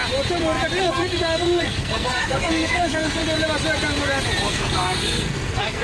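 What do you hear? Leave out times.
Several people talking heatedly over one another in a street argument, over a steady low rumble of traffic.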